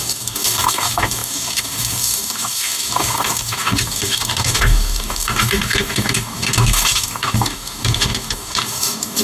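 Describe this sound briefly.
Water running from a tap into a sink while dishes clink against each other.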